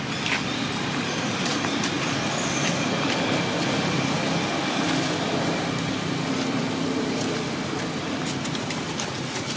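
Steady noise of road traffic, a motor vehicle running close by without a break.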